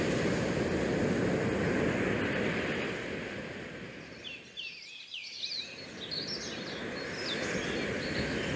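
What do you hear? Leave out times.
Wind rushing over the microphone on the open top deck of a ship at sea, swelling and easing in long gusts, with a couple of quieter lulls.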